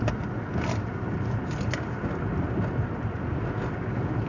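Steady road and engine rumble heard from inside a moving car's cabin, with a few light clicks in the first couple of seconds.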